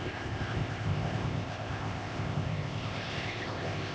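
EMD F40PH diesel locomotive running under throttle as it approaches, a loud, steady engine rumble with the noise of the train on the rails.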